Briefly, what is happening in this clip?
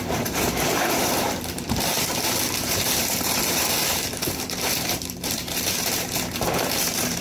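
Plastic liner bag of a cereal box crinkling as it is opened and handled.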